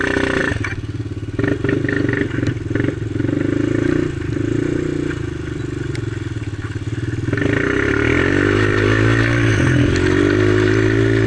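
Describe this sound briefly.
Quad (ATV) engine running as it is ridden over sand, the revs rising and falling.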